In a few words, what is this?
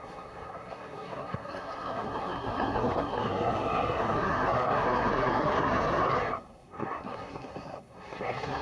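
RC car motor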